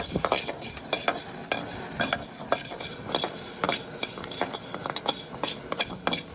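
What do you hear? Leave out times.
Perforated metal ladle stirring and scraping fenugreek seeds around a hot metal kadai as they roast, with irregular scrapes and clinks of metal on metal.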